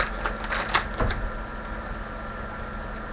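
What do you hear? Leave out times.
Trading cards and their pack wrapper being handled.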